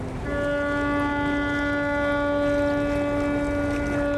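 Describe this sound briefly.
Ships' horns sounding long blasts, the customary salute to a departing tall ship.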